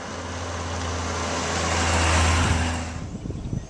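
Large touring motorcycle riding toward the microphone, its engine and road noise growing louder, then dropping off about three seconds in.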